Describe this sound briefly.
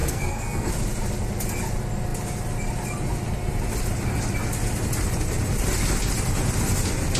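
Mercedes-Benz O530 Citaro city bus under way, heard from inside over the rear axle: its diesel engine and ZF automatic gearbox give a steady low drone, with light ticking rattles from the cabin fittings.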